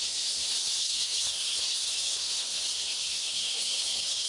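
Massed chinchín rattles shaken by many Parachico dancers at once, making a steady, dense hiss, with faint crowd voices underneath.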